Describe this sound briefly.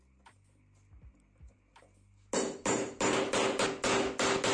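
A hammer rapidly tapping a hex-head bolt down into a laminated wooden block.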